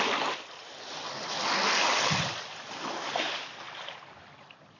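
Small surf waves washing up and sliding back on a sandy beach, rising and falling in a few swells, the biggest about two seconds in.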